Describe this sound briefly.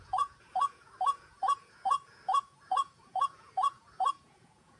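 White-breasted waterhen calling.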